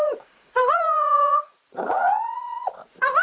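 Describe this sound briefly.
Maltese dog 'singing': a string of about a dozen howling calls, each bending and rising in pitch, with short pauses between them.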